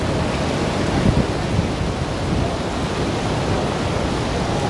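Wind buffeting the microphone: a steady low rumbling noise that keeps rising and falling a little.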